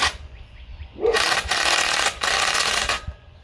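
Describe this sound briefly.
Rasping, scraping bursts of hand work on a wooden post.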